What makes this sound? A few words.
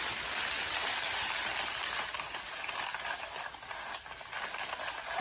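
plastic bag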